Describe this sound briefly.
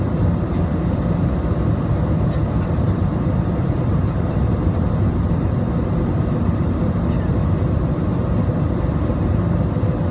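Steady cabin noise of an Airbus A320-216 airliner in flight, heard from a window seat over the wing: the even drone of its CFM56 turbofan engines and the rush of air, with a few steady hum tones in it.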